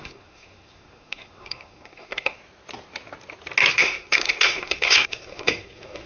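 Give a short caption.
Small clicks, taps and rattles of metal and plastic parts as gloved hands work the carburetor and its fittings, coming in irregular clusters with short pauses.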